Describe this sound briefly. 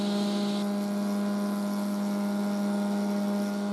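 Stationary woodworking machine with a rotating cutter running, a loud steady hum and whine built on one strong low tone with overtones.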